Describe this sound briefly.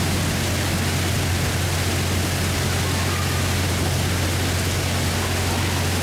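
Steady hiss of a heavy rain downpour.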